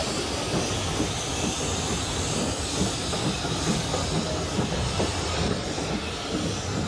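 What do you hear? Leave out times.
Steam-hauled train of coaches rolling past, its wheels clacking over the rail joints over a steady hiss of steam.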